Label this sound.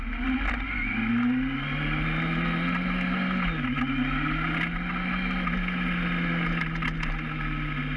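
motorcycle engine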